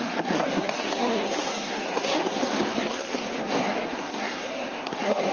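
Firecrackers going off in irregular quick succession: many sharp cracks and pops over a constant noisy din.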